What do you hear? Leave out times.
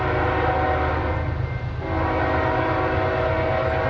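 Freight locomotive air horn sounding the grade-crossing signal as the train approaches: two long blasts, one short.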